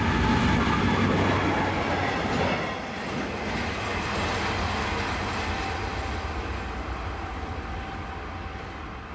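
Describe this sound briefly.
Freight train of tank wagons rolling past on the rails.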